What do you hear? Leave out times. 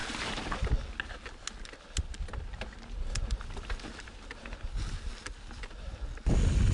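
Santa Cruz Hightower 27.5+ mountain bike riding a dirt forest trail, with scattered clicks and rattles.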